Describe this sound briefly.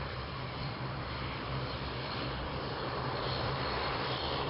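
A Bombardier Dash 8 Q400 turboprop airliner running its two Pratt & Whitney PW150A engines and six-blade propellers while it taxis. The steady drone grows gradually louder as the aircraft comes closer.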